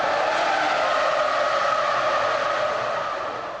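Formula One car's V10 engine running at high revs, heard as a steady high-pitched drone that eases slightly near the end.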